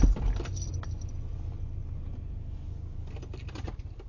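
A car collision heard through the dashcam: a loud crash right at the start, with a high metallic ringing and rattle that dies away over about a second and a half. After it comes a low rumble and a few faint knocks, and one sharper knock near the end.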